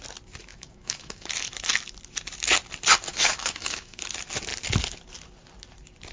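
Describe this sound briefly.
Stacks of trading cards being handled, shuffled and set down on a table mat.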